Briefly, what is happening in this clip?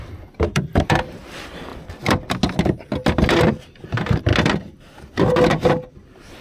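A largemouth bass thrashing against a plastic measuring board and the kayak deck.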